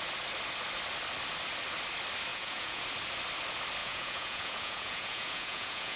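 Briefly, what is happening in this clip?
A Ridgid Octane 18-volt brushless impact driver and a Hitachi/Metabo triple hammer impact driver hammering at once. They are driving half-inch lag screws into a wooden 4x4 with no pilot holes, making a loud, steady noise.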